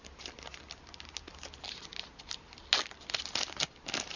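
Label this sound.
plastic wrapper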